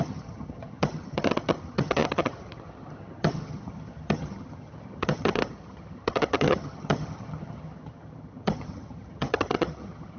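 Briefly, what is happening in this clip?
Castillo fireworks display: aerial shells and comets firing and bursting. The sound starts suddenly.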